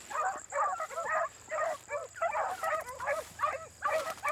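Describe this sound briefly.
Pack of beagles baying on a rabbit's trail.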